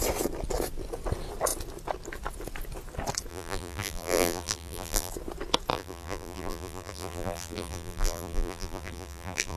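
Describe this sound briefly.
Close-miked eating sounds: soft, wet chewing of rice and saucy scrambled-egg stir-fry, with a wooden spoon scraping and stirring against the bowl.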